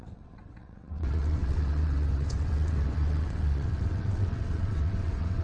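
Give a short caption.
ATV engines running on a dirt trail, a steady low rumble with a faint wavering engine tone.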